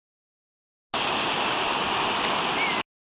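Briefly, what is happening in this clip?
Waterfall pouring over rocks into a pool: a loud, steady rush of water.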